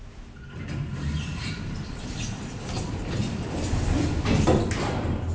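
1980s KONE hydraulic elevator running and its automatic sliding doors working: a low mechanical rumble with a hiss that starts about half a second in, builds, and drops off just before the end.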